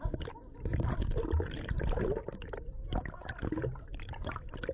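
Water splashing, sloshing and gurgling around an action camera as it dips in and out of the sea beside a swimming snorkeler, with a rumbling, muffled wash each time it goes under.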